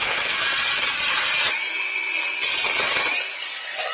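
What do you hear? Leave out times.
Motor-driven power saw cutting through thin tree trunks and branches, running in long steady cuts with short dips.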